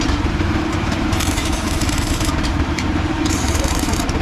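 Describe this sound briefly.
Stick welding steel frame members onto a galvanized wheelbarrow tray: the welding arc crackles in stretches over a steady low hum of running machinery.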